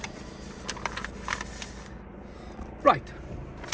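Helicopter circling overhead, a low steady drone heard from inside a parked car's cabin, with light scattered clicks and rustles.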